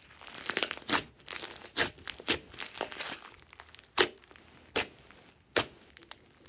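Hands kneading and pressing glossy slime with small beads mixed in, making sticky crackling and squelching. Three sharp pops stand out in the second half.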